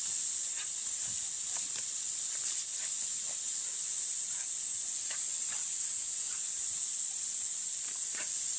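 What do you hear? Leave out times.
Garden hose spray nozzle jetting water in a loud, steady hiss, with a few faint short ticks here and there.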